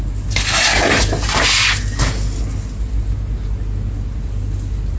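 Glossy magazine pages being turned by hand: two papery swishes, about a second and one and a half seconds in, with a smaller rustle just after.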